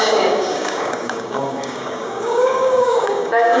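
Speech in a reverberant church trails off into a pause of about three seconds with a few faint clicks; late in the pause a short voice-like whine rises and falls, and then speech starts again.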